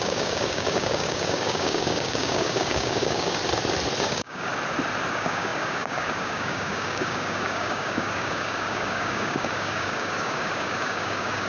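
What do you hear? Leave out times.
Heavy tropical rain falling steadily, with scattered sharp drips.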